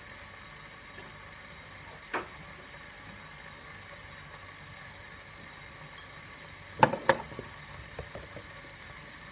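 A ceramic mug set down on a worktop: two sharp clunks about six and a half seconds in, then a few lighter clicks. There is one single knock earlier, over a steady faint hiss.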